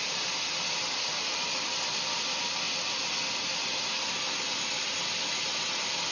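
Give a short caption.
Band sawmill blade cutting lengthwise through a large squared teak log, a steady sawing noise.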